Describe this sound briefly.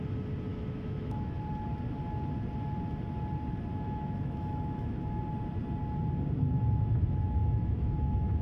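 Boeing 787-8 cabin noise in descent.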